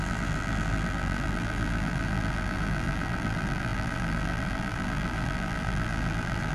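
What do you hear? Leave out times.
LS compact tractor's diesel engine running steadily as its front loader pushes the wooden tower blind upright.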